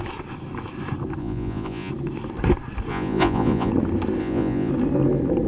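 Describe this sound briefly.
Steady wind rushing over the camera microphone in paraglider flight.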